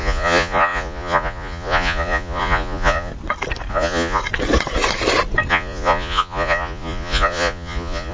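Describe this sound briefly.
Close-miked eating: wet chewing of a mouthful of rice.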